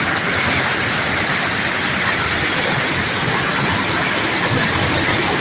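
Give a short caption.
Steady road traffic noise from a slow-moving line of cars and a bus on a busy city road.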